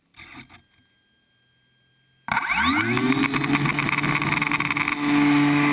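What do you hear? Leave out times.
Electric motor and propeller of a ParkZone Extra 300 RC plane, muffled by a GoPro's waterproof housing.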